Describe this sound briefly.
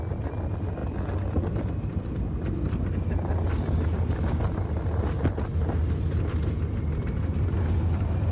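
Open-top Test Track ride vehicle running at high speed on the outdoor loop: a steady wind rush and low track rumble.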